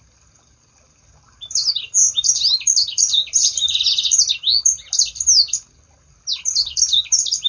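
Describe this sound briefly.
A songbird known in Indonesia as the sanger, singing a fast, unbroken twittering chatter of high chirps and quick glides.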